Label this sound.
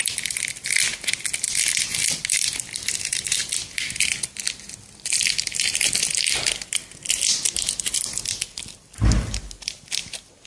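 plastic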